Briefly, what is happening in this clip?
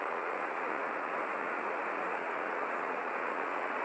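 Steady rush of a mountain waterfall plunging down a rock face, an even noise with no breaks.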